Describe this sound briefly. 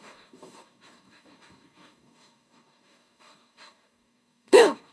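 A Soft-coated Wheaten Terrier panting quickly as she runs about.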